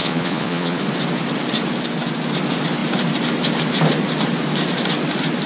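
A screwdriver backing out the carburetor mounting screws on a Stihl 015 chainsaw. It makes faint, rapid, irregular ticks and scrapes as the screws turn.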